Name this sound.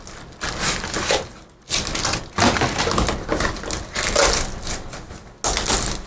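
plastic wrapper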